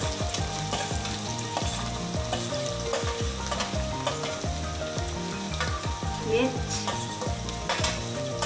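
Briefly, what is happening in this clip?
Chopped onions sizzling as they fry in hot oil with cumin seeds in a deep pan. Scattered clicks and scrapes of utensils run through the steady sizzle.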